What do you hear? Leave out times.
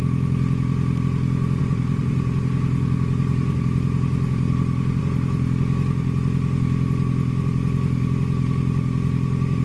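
2012 Yamaha FZ8's inline-four engine idling steadily through a Two Brothers Racing aftermarket exhaust.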